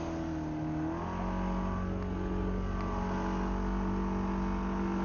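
Freshly rebuilt Mercury 115 outboard motor running at speed under way, a steady engine note whose pitch steps up a little about a second in as the revs rise.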